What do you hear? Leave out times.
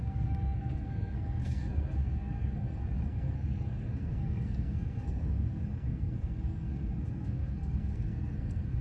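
Boeing 787 Dreamliner's jet engines heard from inside the cabin, spooling up to takeoff thrust.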